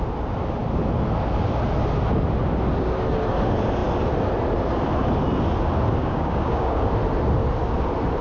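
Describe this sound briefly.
Road traffic passing close by: a continuous low rumble of cars and heavier vehicles with tyre noise, swelling and easing as vehicles go past.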